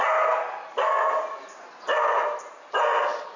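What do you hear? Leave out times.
Dogs barking in a shelter kennel.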